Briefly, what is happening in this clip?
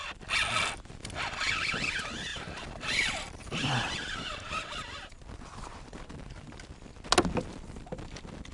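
Spinning reel's drag buzzing in repeated bursts as a hooked fish pulls line off against a hard-bent rod.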